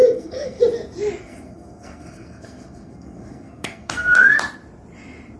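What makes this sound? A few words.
whistle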